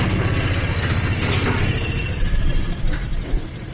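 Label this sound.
utility vehicle engine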